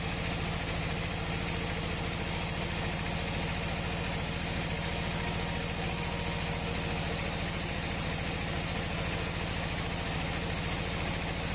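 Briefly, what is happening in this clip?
Sawmill band saw running with a steady motor hum.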